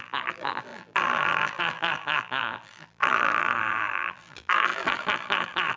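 A person laughing helplessly: long, high, wavering wheezes alternate with runs of short bursts of laughter, the cycle repeating about every two seconds.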